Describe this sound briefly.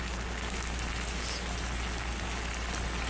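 Creamy milk-based pasta sauce simmering in an electric grill pan, a steady sizzling, bubbling hiss.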